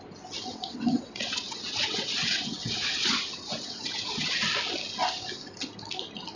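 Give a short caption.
Bubble wrap and thin plastic packaging rustling and crinkling as it is pulled and unwrapped by hand, with many small crackles.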